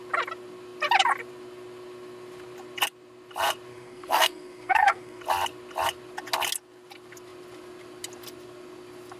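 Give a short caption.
Suit-jacket fabric rustling and scraping in short bursts as it is handled and shifted under an industrial sewing machine, with a few sharp clicks, over a faint steady hum.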